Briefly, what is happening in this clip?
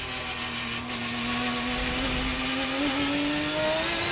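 Porsche race car's engine heard from inside the cockpit under full throttle.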